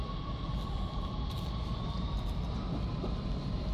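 Oslo Metro MX3000 electric subway train running past: a steady rumble of wheels on rails, with a thin steady high tone above it.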